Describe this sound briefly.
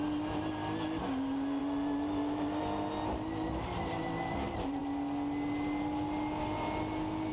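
Nissan GT-R Nismo GT3 race car's twin-turbo V6 heard from inside the cockpit at full throttle, the pitch climbing and dropping at each quick upshift.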